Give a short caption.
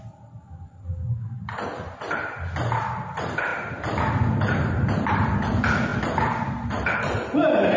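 Table tennis rally.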